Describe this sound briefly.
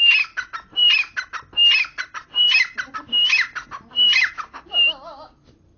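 Grey francolin (teetar) calling loudly.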